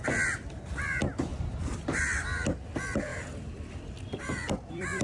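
Crows cawing repeatedly. Three sharp knocks of a large knife chopping fish against a wooden board come in between the caws.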